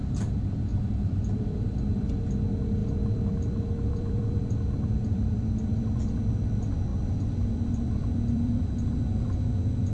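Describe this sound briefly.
Regional passenger train running at speed, heard from the driver's cab: a steady low rumble.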